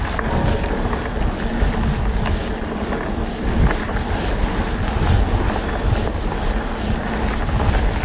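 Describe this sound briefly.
Trek Stache 29+ hardtail mountain bike rolling along a dirt singletrack: steady tyre rumble and wind rushing over the microphone, with frequent small clicks and rattles from the bike over the bumps.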